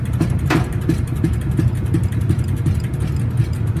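Centrifugal casting machine spinning its arm inside a metal tub: a steady low mechanical hum with a regular tick about three times a second, and one sharper click about half a second in.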